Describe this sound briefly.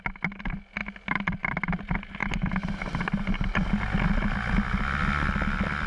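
Paramotor engine and propeller running at a choppy, pulsing low throttle.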